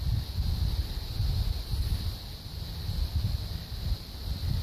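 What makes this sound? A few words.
wind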